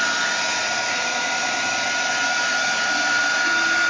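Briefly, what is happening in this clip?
Handheld heat gun blowing hot air steadily over freshly screen-printed T-shirts to dry the ink: a rushing hiss with a thin steady motor whine.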